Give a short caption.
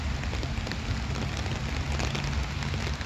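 Rain falling on wet paving and puddles: a steady patter of many small drop ticks over a hiss, with a low rumble underneath.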